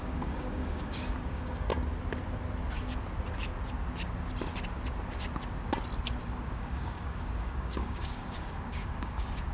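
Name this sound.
tennis racket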